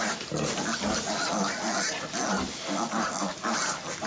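Pig grunting in a quick, steady series, about three short grunts a second.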